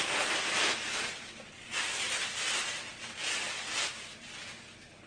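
Clear plastic shipping bag crinkling and rustling in several short bursts as a pair of crochet shorts is pulled out of it, fading out near the end.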